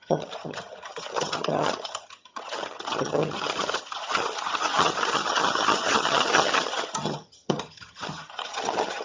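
Plastic zip-top bag crinkling as it is shaken to coat pieces of biscuit dough in cinnamon sugar. The steady shaking runs from about two and a half seconds in to about seven seconds in, with shorter rustles before and after.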